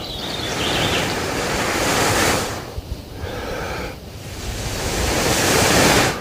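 Long, steady breaths blown into a bundle of dry grass tinder to nurse a marcasite-and-flint spark to flame, two blows each swelling for about two seconds and cutting off.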